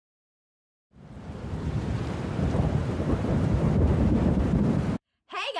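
Thunderstorm sound: a steady rain-like hiss with deep rumbling. It fades in after about a second, swells to its loudest about four seconds in, and cuts off suddenly a little after five seconds.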